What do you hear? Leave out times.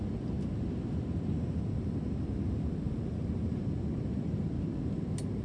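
Cabin noise of an Airbus A321 from a window seat during the takeoff roll: the jet engines at takeoff power and a steady, deep rumble from the runway that holds level throughout.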